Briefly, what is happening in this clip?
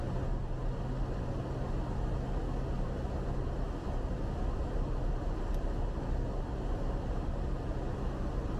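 Road noise inside a moving car's cabin on a snowy, wet highway: a steady low rumble of tyres and engine hum.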